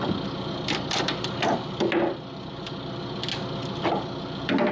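Sharp clicks and knocks of hardware as a catamaran's kick-up rudder is worked loose by hand and removed from its fitting. The rudder partly broke when the boat ran aground and did not kick up. The knocks come irregularly, with a quick cluster about half a second in.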